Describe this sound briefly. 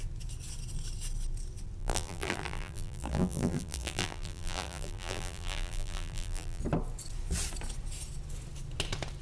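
Egg-shaped gym chalk stones crunching and crumbling as a hand squeezes and presses them, a dense run of dry crackles and snaps, over a steady low hum.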